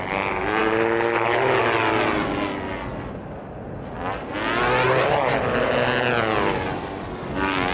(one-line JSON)
{"title": "Sychronous kite flying", "date": "2011-11-25 16:43:00", "description": "2 kite fliers practicing extremely precise synchronous flying on a windy day.", "latitude": "52.48", "longitude": "13.39", "altitude": "44", "timezone": "Europe/Berlin"}